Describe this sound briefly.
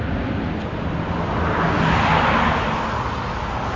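Road traffic: three cars pass one after another, each a swell of tyre and engine noise that rises and fades.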